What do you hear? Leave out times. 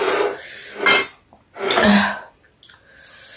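A woman eating spicy chilli, breathing out hard through her mouth against the heat.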